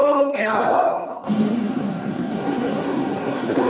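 A man's voice for about a second and a half, then a sudden, steady rushing hiss that lasts about two and a half seconds.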